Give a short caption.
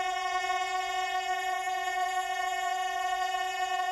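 Locomotive horn blown on the approach of a freight train.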